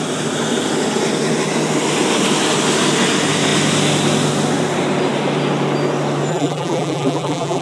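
A motor humming steadily at a low pitch under an even hiss of wind and water.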